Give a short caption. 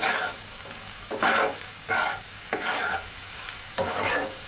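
Onions, tomatoes and ground spices sizzling steadily in hot oil in a non-stick kadai, with a spatula stirring and scraping the pan in irregular strokes.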